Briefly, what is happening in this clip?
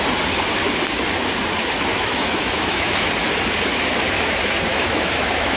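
Shallow rocky creek running over stones in a steady rush of water.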